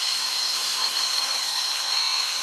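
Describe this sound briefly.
Compact trim router with a bearing-guided round-over bit spinning up to a steady high whine and cutting, rounding over the edges of holes in a plywood workbench top. The pitch dips slightly now and then as the bit takes load.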